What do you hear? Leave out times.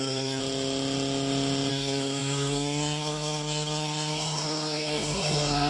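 Portable fire pump's engine running flat out at a steady high pitch, pushing water through the hoses to the targets.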